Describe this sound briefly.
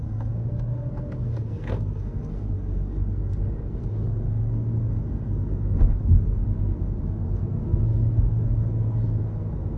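Car's turn-signal indicator ticking steadily over low engine and road noise inside the cabin as the car makes a turn.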